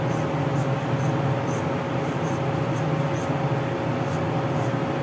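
Scissors snipping off stray plush fibres along a seam: faint, irregular little snips, about eight of them, over a steady background hum.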